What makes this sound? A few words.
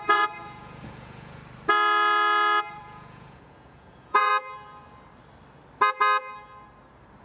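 car horn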